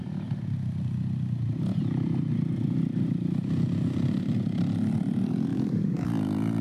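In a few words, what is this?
motorcycle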